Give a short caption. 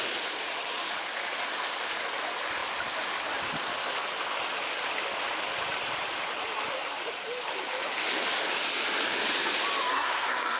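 Swimming-pool water splashing over a steady rush of running water.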